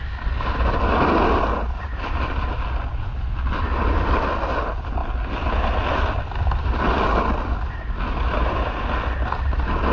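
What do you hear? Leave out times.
Wind buffeting the camera's microphone while riding a snowboard.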